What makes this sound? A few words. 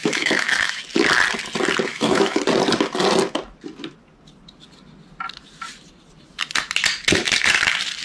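soap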